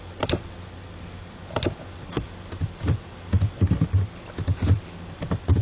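Two sharp mouse clicks, then a quick run of computer keyboard keystrokes typing a short line in the second half.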